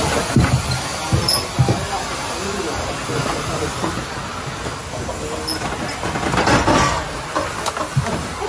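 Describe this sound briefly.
Thermal fogging machine running steadily while it blows insecticide fog.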